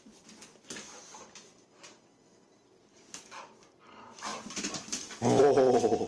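Two dogs play-fighting: scuffling and short knocks on the floor, then a loud, rough, drawn-out growl from the dogs near the end.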